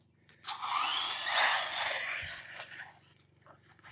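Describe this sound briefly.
Xinlehong Q901 1/16 RC monster truck's 5900kv brushless motor whining and rising in pitch as the truck accelerates on asphalt.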